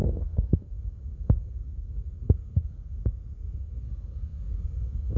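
A computer mouse clicking irregularly over a low, steady hum.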